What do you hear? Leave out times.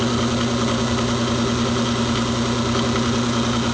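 Taig micro lathe running steadily with its spindle turning a wax tube: an even, unchanging motor hum.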